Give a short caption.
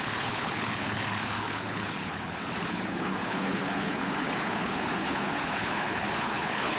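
A pack of Thunderstox stock cars racing, their engines running hard at speed.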